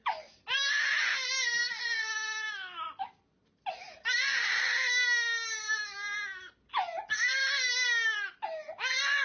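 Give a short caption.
Infant crying hard.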